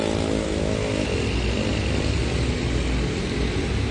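A small motorcycle engine running close by, its pitch drifting slightly before it fades after about a second, leaving steady street traffic noise.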